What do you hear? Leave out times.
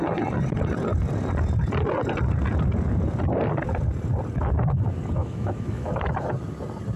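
Wind rushing steadily over the microphone of a moving vehicle, mixed with the low rumble of the vehicle and its tyres on the road.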